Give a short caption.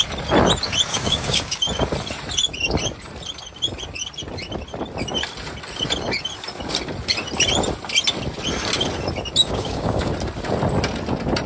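Strong wind buffeting the microphone over water rushing and splashing against a sailing yacht's hull, with many short knocks and slaps throughout.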